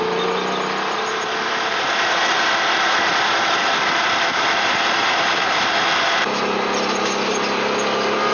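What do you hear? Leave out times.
Off-road vehicle's engine running steadily under way on a dirt trail.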